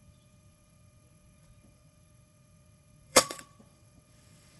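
A single shot from an Umarex Notos .22 PCP air rifle about three and a half seconds in: one sharp crack with a brief ring after it.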